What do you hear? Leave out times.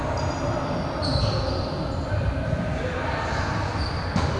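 Gym ambience of a volleyball game: a steady low rumble.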